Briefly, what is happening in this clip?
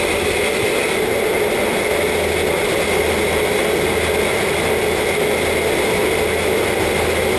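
Jump aircraft's propeller engine running hard during its ground roll, heard through the open door.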